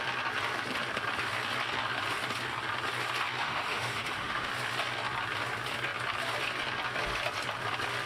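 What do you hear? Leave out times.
Wet pebble concrete pouring out of a tipped Firman 120 L mini concrete mixer drum and sliding down a wooden chute: a steady gritty, sloshing rush with stones clinking. A steady low hum runs underneath.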